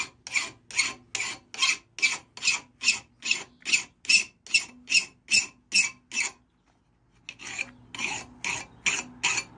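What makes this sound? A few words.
metal file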